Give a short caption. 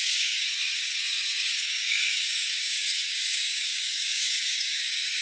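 A steady, thin, high-pitched chorus of insects with no low end.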